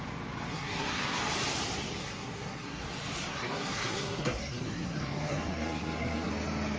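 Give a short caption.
Cars passing on a wet road with tyre hiss.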